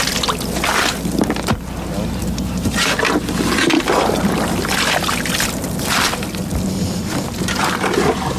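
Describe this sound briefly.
Shovels digging into packed soil at a grave.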